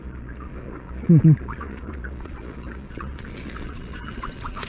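Two short, falling vocal calls from a person's voice about a second in, over a low rumbling background with scattered faint chirps and clicks.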